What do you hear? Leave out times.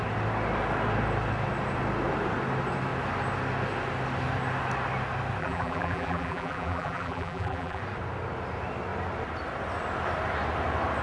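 Outdoor ambience: a steady rushing background noise with a low rumble and a few faint bird chirps.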